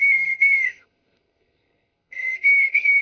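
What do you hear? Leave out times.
High-pitched whistling.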